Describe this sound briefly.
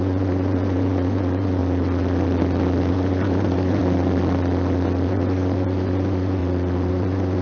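Bombardier Q400 Dash 8 turboprop in flight heard from inside the cabin: its six-blade propellers and Pratt & Whitney PW150A engines give a steady low drone, with several fainter steady tones above it, over a rush of air noise.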